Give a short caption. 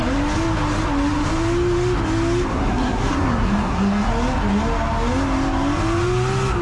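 Drift car's engine revving up and down again and again as the throttle is worked through a tandem drift, with the tyres squealing as the car slides, heard from inside the cabin.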